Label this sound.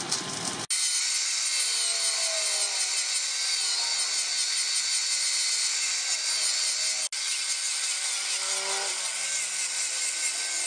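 angle grinder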